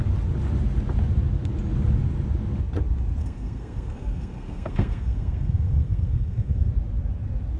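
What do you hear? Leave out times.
Steady low rumble.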